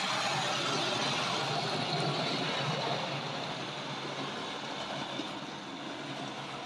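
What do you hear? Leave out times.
Tri-ang OO-gauge model train from the RS.37 Davy Crockett set running on the layout track: the locomotive's electric motor whirring and its wheels rattling over the rails.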